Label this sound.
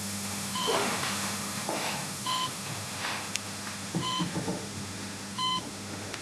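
heart monitor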